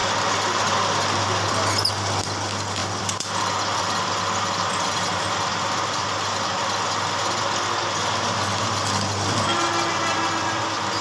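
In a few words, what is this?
lathe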